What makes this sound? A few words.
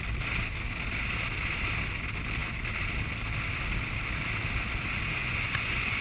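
motorcycle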